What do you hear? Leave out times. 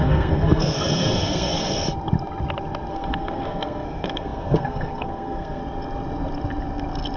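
Scuba diver breathing underwater through a regulator.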